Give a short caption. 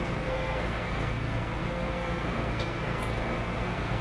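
Steady factory-floor background hum of machinery and ventilation, with a few faint clicks.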